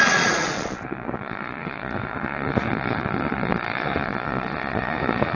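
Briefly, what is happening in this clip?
Twin-engine jet airliners on landing approach.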